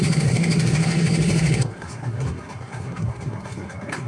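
Fishing boat's engine running steadily with a fast, even pulse, giving way abruptly a little under two seconds in to a quieter, rougher background of engine and water.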